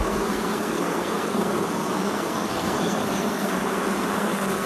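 Steady buzzing hum of a honeybee colony swarming over an opened hive, the bees flying hard.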